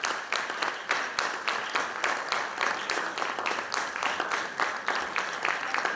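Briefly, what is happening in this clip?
Audience applauding.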